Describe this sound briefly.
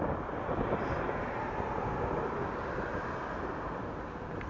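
Steady outdoor noise: the drone of a motorboat's engine passing at a distance, mixed with background voices.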